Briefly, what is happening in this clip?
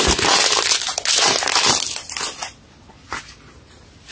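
Plastic piping bag crinkling and tearing as it is squeezed open, with soft clay peeling out of it in sticky, crackling strands.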